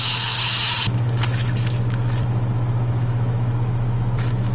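Brazing torch flame hissing against a copper tube stub on a hermetic refrigeration compressor, unbrazing it, then cutting off about a second in. A few metal clinks follow as the compressor is handled, over a steady low hum.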